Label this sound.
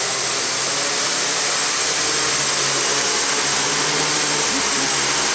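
drone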